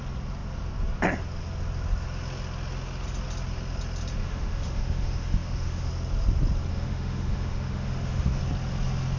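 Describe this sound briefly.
Death Valley Railroad car No. 5, a self-propelled railcar, rolling slowly along the track with its engine running in a steady low hum.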